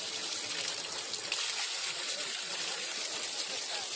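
Small decorative waterfall, a thin stream of water falling over rocks and splashing steadily into a pool.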